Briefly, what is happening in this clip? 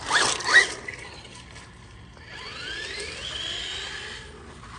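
Small electric RC monster truck driving: its motor whine rising and falling in pitch as it speeds up and slows, with tyres scraping over concrete and grass.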